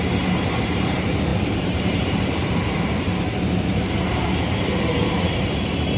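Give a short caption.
Steady mechanical roar of workshop machinery, with a constant low hum underneath.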